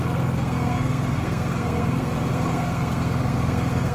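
JCB backhoe loader's diesel engine idling steadily, a constant low note.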